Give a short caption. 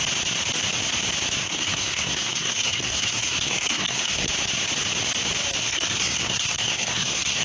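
Ghost box app sweeping FM radio frequencies: a continuous hiss of radio static.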